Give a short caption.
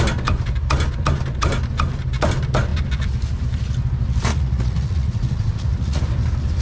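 A cleaver chopping roast meat on a wooden chopping block.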